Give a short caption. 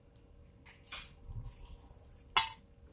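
Spatula scraping and clinking against a granite-coated wok and a serving bowl as food is scooped out.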